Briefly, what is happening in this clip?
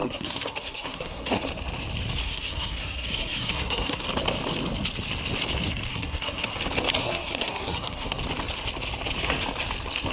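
2018 Giant Stance 2 full-suspension mountain bike ridden on a dirt trail: a steady rumble and rattle from the knobby tyres and frame over the ground, mixed with wind on the microphone.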